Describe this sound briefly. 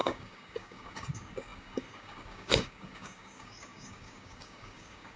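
Wooden rolling pin rolling out white craft clay on a wooden board, with scattered knocks and clicks of the pin against the board.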